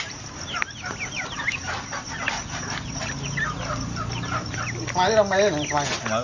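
Young chickens feeding from a dish, giving many short, falling peeps while their beaks click against the dish. Near the end a louder, low, wavering call lasts about a second and a half.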